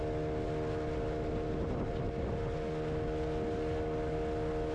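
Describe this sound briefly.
A small boat's motor running at a steady speed underway, an even, unchanging hum over the rumble of the hull and water.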